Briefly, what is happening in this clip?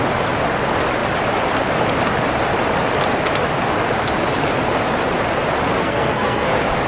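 A fast river rushing over gravel makes a steady noise.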